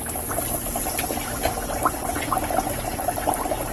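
Battered bass fillets deep-frying in hot oil: a steady sizzle and bubbling, dotted with small scattered pops and crackles.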